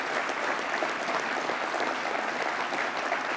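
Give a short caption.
A large conference audience applauding steadily, a dense, even clatter of many hands clapping.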